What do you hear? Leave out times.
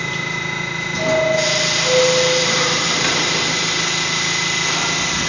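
R68-type subway train standing at the platform, its equipment humming under a steady high whine.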